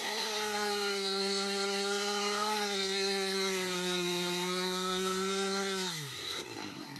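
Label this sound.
chainsaw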